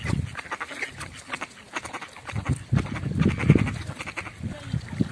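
Waterfowl calling: short, low calls come again and again, loudest about halfway through and again near the end, with groups of quick soft clicks between them.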